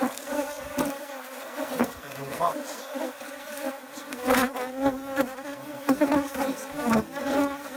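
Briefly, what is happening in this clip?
Honeybees buzzing close around the microphone, a steady hum that swells and wavers in pitch as individual bees fly past. A few sharp knocks of a metal hive tool prying at the wooden frame top bars.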